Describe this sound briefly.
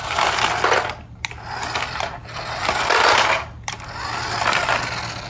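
A plastic toy tanker truck rolls over a tile floor, its wheels and body rattling and scraping in several swells over a steady low hum.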